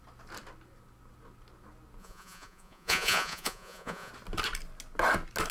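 A trading-card hobby box being handled and opened: after a quiet start, cardboard and wrapping rub, scrape and tear in a few short bursts from about three seconds in.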